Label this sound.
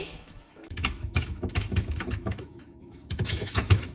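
dog paws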